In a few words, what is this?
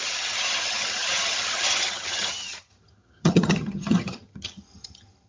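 drill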